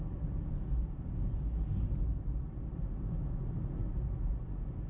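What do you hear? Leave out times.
Steady low rumble of a car being driven: engine and tyre road noise heard from inside the cabin.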